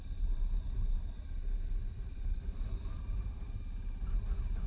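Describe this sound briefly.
BMW 650 GS motorcycle riding along at low speed: a steady engine rumble mixed with wind buffeting on the microphone.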